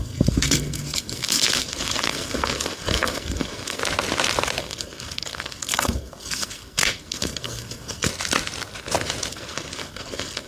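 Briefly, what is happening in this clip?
Blocks of dyed gym chalk crushed and crumbled by hand: a gritty crumbling of powder broken by irregular sharp snaps and crunches as pieces break apart.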